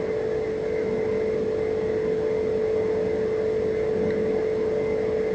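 A faint, steady electrical hum over a thin hiss, unchanging throughout. No pen scratching stands out above it.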